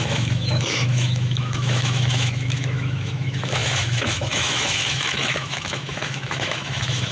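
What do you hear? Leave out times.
A knife blade digging and scraping through loose potting soil in a plastic grow bag.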